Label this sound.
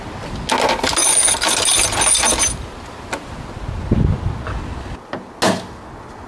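metal parts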